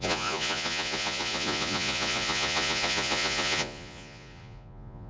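A 2010 Chevy Equinox's starter motor cranking the engine for about three and a half seconds, then stopping, with battery voltage fed directly to the starter circuit at the relay socket. The cranking shows that the starter motor and its wire and fuse are good, so the no-start lies in a starter relay that clicks but does not switch.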